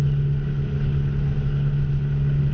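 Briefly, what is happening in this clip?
Motorboat engine running steadily at cruising speed with a deep, even hum.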